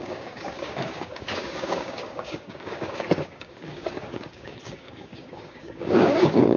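Scattered soft clicks of fingers pressing the keys of a desktop calculator, with a louder rough noise lasting about a second around six seconds in.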